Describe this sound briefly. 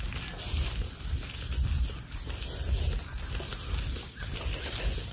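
Steady high buzz of an evening insect chorus along a rural road.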